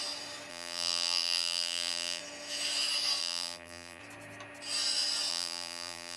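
A negative rake scraper shaving a spinning Shedua (ovangkol) pepper-mill blank on a lathe: a scraping hiss in several passes with brief pauses, the longest about three and a half seconds in, over the lathe's steady hum.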